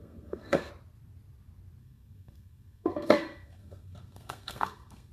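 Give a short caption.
Hands handling a cardboard sunglasses box.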